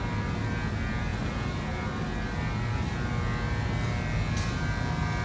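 Low, steady electrical hum and room tone of a garage workshop, with a short hiss about four and a half seconds in.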